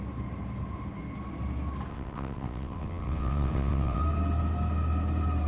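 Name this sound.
garbage truck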